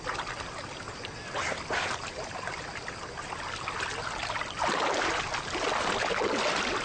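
Water splashing and lapping as giant otters swim at the surface of a river. Louder splashes come about four and a half seconds in and again near the end.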